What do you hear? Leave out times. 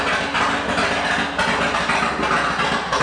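2007 Honda VTX 1300C's V-twin running through its aftermarket exhaust: a loud, steady stream of rapid pulses that holds at much the same level throughout.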